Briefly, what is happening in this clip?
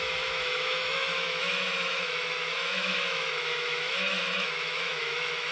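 Vorsin FPV quadcopter's motors and propellers whirring, heard from on board, the pitch wavering gently up and down with throttle.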